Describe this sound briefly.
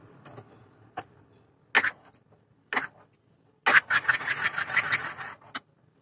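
Metal spoon stirring a thick flour-and-water batter in a bowl, clicking and scraping against the bowl in quick irregular strokes.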